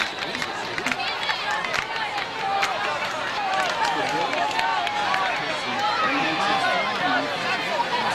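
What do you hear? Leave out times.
Crowd of spectators in the stands talking and calling out over one another.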